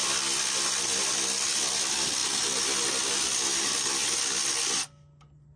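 Milwaukee Fuel long-reach cordless ratchet running steadily on a front strut bolt. It cuts off suddenly about five seconds in, followed by a few faint clicks.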